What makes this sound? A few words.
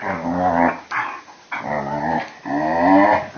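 dog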